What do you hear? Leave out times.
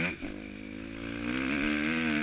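Kawasaki motocross bike engine revving up and backing off again and again on a dirt track, with rushing wind on a helmet-mounted microphone.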